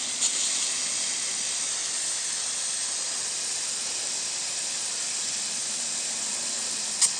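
Lawn sprinkler heads spraying water during a zone test run, a steady hiss. There are a couple of sharp clicks, the loudest near the end.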